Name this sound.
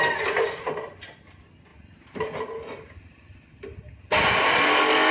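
chop saw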